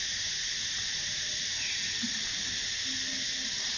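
Steady high hiss of background room noise, with a couple of faint, short low sounds in the second half.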